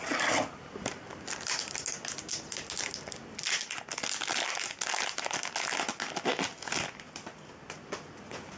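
Foil Yu-Gi-Oh! booster pack wrapper crinkling and tearing as it is handled and ripped open: a run of irregular crackling rustles that dies away about six and a half seconds in.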